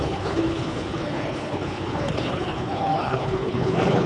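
Steady low rumble of outdoor urban background noise with a few faint wavering tones, no distinct events.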